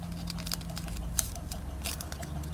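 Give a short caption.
Origami paper being folded and creased by hand.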